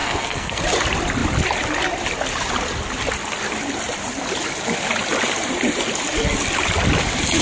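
Floodwater sloshing and splashing as legs wade through it, a steady churning with many small splashes, heavier low rumbling about six seconds in.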